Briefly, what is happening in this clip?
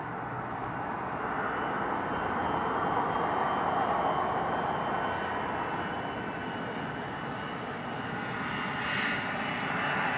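Boeing 757-200 freighter's twin jet engines on landing approach, growing steadily louder as the airliner passes low.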